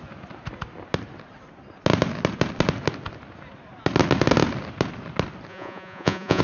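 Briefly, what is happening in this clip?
Aerial firework shells bursting overhead.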